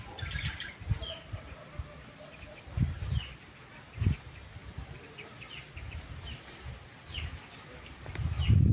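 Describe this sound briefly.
Birds chirping in the trees.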